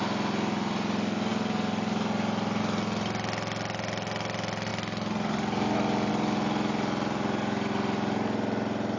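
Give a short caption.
Single-cylinder 8 HP Briggs & Stratton engine on a 1975 Sears lawn tractor, cold-started on full choke with the pull rope.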